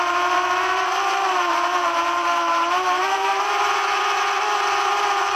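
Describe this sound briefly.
Quadcopter drone's propellers whining steadily, several pitches sounding together.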